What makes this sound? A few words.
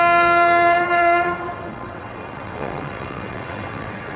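train horn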